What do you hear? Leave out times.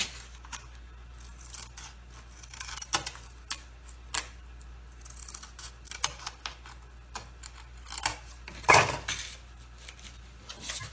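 Thin poplar veneer being cut and trimmed to fit: an irregular run of short, sharp snips and cracks, with the veneer handled against the table top. A steady low hum sits underneath.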